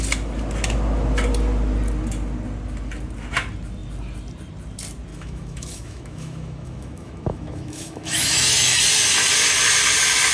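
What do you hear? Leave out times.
Clicks and knocks of aluminium profiles being handled over a low rumble.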